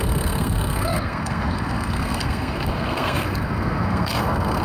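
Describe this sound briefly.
BMX bike riding on concrete: tyres rolling over a steady low rumble, with several sharp clacks and knocks from the bike hitting and landing on the concrete.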